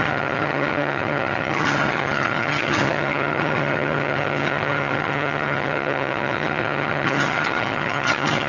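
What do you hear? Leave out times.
Automatic tapping machine with an indexing table running.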